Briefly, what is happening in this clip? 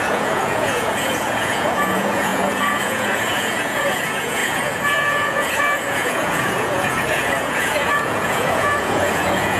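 Live folk tune played for Morris dancing, with short held notes, over crowd chatter and street noise.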